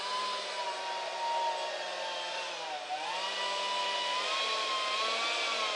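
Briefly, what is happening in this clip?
A 70 mm electric ducted fan running steadily, a continuous whine whose pitch dips briefly and comes back several times.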